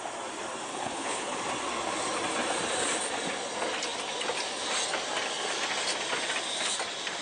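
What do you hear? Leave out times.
Mallet steam tank locomotive 414 moving slowly past close by, hissing steam.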